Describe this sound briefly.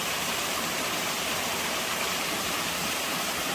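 Small mountain waterfall pouring over rocks into a shallow stream pool.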